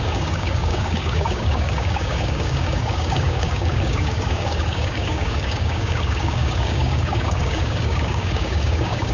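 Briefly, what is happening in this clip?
Water cascading down a waterfall and through a meandering stream, a steady, even sound with no breaks.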